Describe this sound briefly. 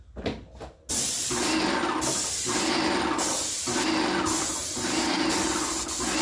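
Airless paint sprayer gun hissing as it sprays, in repeated stretches that stop sharply for brief gaps between strokes as the trigger is released.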